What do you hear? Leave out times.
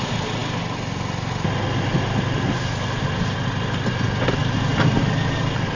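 Mercedes-AMG A45's turbocharged four-cylinder engine starting up.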